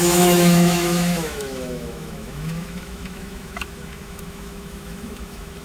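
Vexster 150 scooter engine revved once by the throttle just after a start, then its revs fall away and the sound drops to a faint steady hum by about one and a half seconds in.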